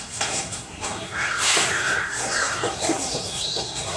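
Chalk scratching and tapping on a chalkboard as words are written, with a bird calling in the background.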